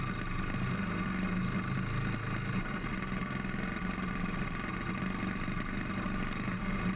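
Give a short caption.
KTM trail motorcycle engine running continuously under way, its pitch shifting a little with the throttle.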